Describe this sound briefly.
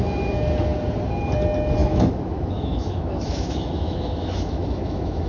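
E231 commuter train's door-closing chime.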